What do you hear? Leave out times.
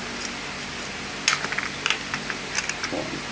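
Small metal-on-metal clinks and taps as a brass ferrule and knife blade are handled and fitted against a steel bench vise.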